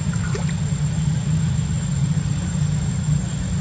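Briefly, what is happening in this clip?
Monkeys' hands splashing and paddling in a shallow pool.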